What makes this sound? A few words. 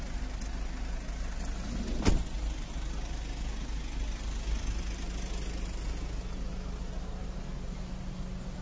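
fire engine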